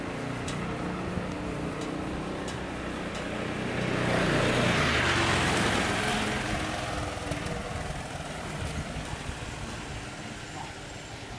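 A motor scooter passes close by. Its engine builds to a loud rush about four to six seconds in, then fades as it rides off, over a steady outdoor street background.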